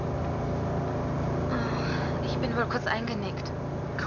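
Steady low drone of a bus engine and road rumble heard from inside the passenger cabin.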